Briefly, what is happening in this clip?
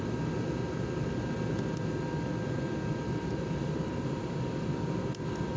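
Steady machine-room drone: running machinery making an even, loud rumble with a thin steady whine in it.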